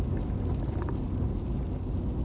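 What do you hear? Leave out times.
Car driving on wet asphalt, heard from inside the cabin: a steady low engine drone and tyre rumble, with a few faint clicks.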